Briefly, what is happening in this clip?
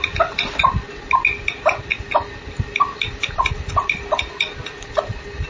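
A hen pecking pearl millet from a bowl.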